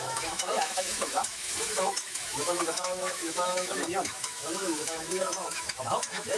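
Tomatoes and onions sizzling in hot oil in a frying pan, stirred with a spatula that scrapes repeatedly against the pan with short rising and falling squeaks.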